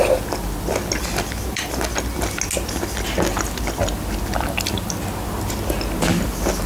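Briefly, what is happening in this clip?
Close-up chewing and wet mouth sounds of someone eating a juicy pineapple ring, with scattered small clicks and smacks, and fingertips being licked.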